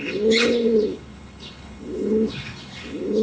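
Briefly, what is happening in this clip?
Domestic fancy pigeons cooing.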